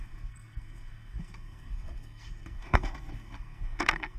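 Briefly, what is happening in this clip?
Boat motor running with a steady low hum, and a few sharp knocks and rattles from the landing net and the freshly landed king salmon in it on the boat deck.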